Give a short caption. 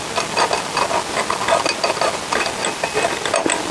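Small metal parts of a Honda CBR1000F clutch clicking and clinking as the coil clutch springs and pressure plate are fitted by hand.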